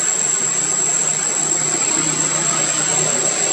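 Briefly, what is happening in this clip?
Steady, high-pitched chorus of insects, a single unbroken tone with no change in pitch or level.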